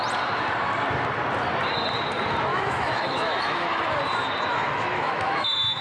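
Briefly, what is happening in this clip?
Volleyball gym hall sound: volleyballs being hit and bouncing on the court with sharp, repeated knocks, under steady chatter and calls from players and spectators, all echoing in the large hall.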